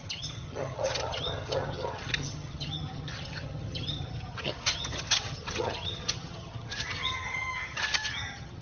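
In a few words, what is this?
bird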